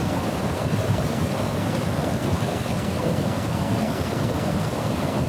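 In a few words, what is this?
waterfall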